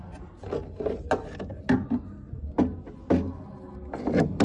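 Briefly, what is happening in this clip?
Plastic furnace parts being handled and fitted: a run of light clicks and knocks as the yellow tubing and a white plastic fitting are pushed into place.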